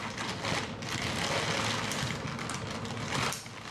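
Scissors cutting into a plastic mailer bag and the plastic crinkling and rustling as it is torn open and handled, with a sharp click about three and a half seconds in.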